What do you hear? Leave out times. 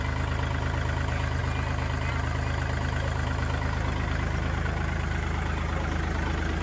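Diesel engine of a Kubota L4018 tractor idling steadily and evenly.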